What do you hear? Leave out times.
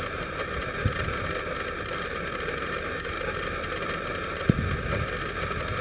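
Tractor-drawn bale stacker's engine running steadily, with wind buffeting the microphone in uneven gusts.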